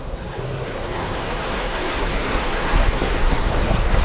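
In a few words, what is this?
water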